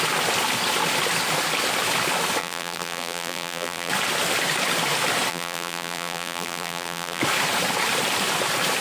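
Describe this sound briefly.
Running water flowing steadily over rocks, an even rushing sound throughout.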